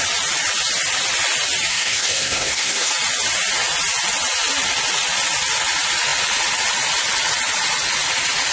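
Chicken pieces frying in hot oil in a disco (plough-disc pan), a loud, steady sizzle.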